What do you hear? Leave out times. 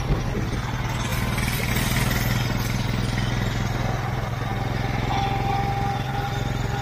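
Motorcycle engine running steadily while riding.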